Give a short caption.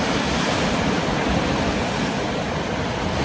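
Ocean surf breaking and washing up a sandy beach: a steady rush of water that swells and eases in slow surges as each set of waves comes in.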